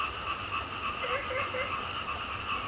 中路坑溪, 桃米里 Puli Township - Stream and Frog Sound
Stream, Frog Sound, late at night
Zoom H2n MS+XY